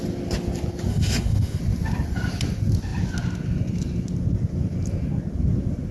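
Outdoor background: an uneven low rumble of wind on the phone microphone with some handling noise and a few clicks, and a few faint chirps near the middle.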